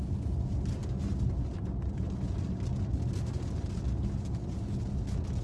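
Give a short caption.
Steady road and engine noise inside a moving car's cabin, with scattered taps of rain on the windshield.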